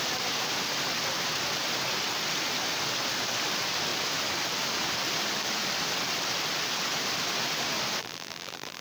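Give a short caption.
Stream water rushing over sloping rock slabs and down small cascades, a steady, unbroken rush.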